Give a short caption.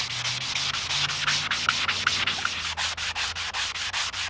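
Body filler on a Reed 108 bench vise body being sanded by hand with a sanding block: quick, scratchy back-and-forth strokes.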